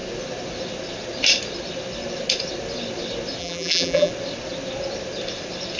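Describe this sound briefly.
A small knife cutting and trimming a piece of rubber by hand, shaping a bicycle pump seal.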